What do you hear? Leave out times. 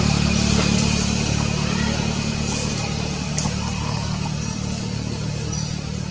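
A motor vehicle driving past.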